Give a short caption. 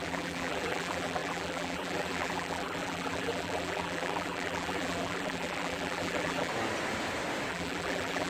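Heavy rain pouring steadily onto corrugated metal roofs, a dense, even hiss that holds without a break.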